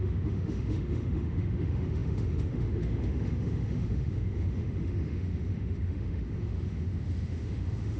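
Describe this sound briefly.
Double-stack intermodal train's loaded well cars rolling past: a steady, unbroken rumble of steel wheels on rail.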